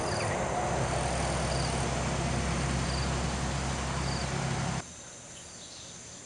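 Outdoor ambience of steady insect buzzing over a steady hiss and low hum, with a short high chirp repeating about once a second. About four and a half seconds in, the sound cuts abruptly to a much quieter, fainter background.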